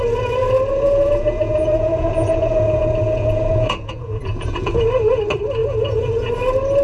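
Go-kart running with a high whine that dips and rises in pitch as it slows and speeds up again, with a short knock about three and a half seconds in.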